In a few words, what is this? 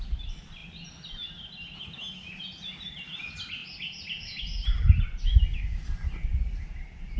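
birds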